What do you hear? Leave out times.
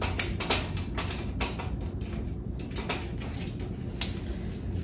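Scattered light clicks and taps of artificial Christmas tree parts being handled and fitted together, irregular and unhurried, over a low steady hum.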